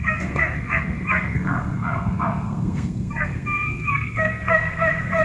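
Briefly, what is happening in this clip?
A flock of eastern wild turkeys calling as they feed.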